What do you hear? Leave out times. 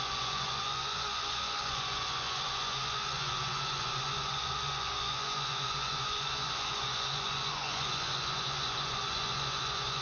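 Quadcopter drone's electric motors and propellers whining steadily as it climbs and hovers, heard loud and close from the camera carried on the drone, the pitch wavering slightly.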